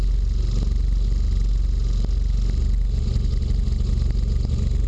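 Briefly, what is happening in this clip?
Inflatable hovercraft's engine and lift/thrust propeller running steadily in a loud, deep rumble while it glides over snow.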